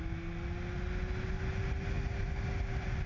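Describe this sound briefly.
2005 Yamaha FZ1's inline-four engine running through a Dan Moto aftermarket exhaust, heard from the bike under way with wind rush.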